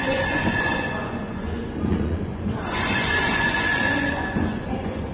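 Passenger train pulling slowly out of a station, heard from an open coach doorway: wheels running on the rails with a steady high-pitched squeal, growing louder about two and a half seconds in.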